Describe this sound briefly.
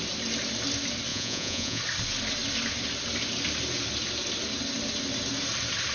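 Kitchen tap running into a plastic colander of grains being rinsed, a steady splashing of water through the grains.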